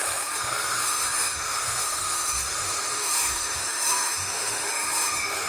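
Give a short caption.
An Evolution R210 mitre saw's multi-purpose blade cuts through thick steel tubing with a loud, continuous, high-pitched grinding whine.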